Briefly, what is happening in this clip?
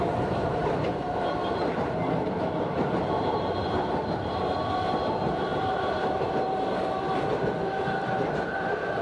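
Kintetsu Utsube Line narrow-gauge electric train running, heard from inside the cab: its nose-suspended traction motors and gears whine.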